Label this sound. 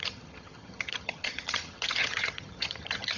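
packaging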